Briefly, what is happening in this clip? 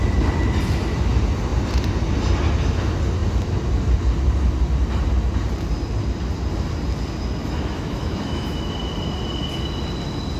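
New York City subway train pulling out of the station.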